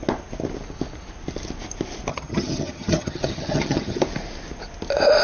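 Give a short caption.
Cardboard packaging being handled: a white inner box being worked and slid out of its brown cardboard carton.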